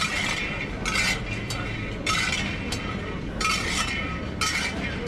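Metal utensils clinking and scraping in short, irregular strokes, roughly one or two a second.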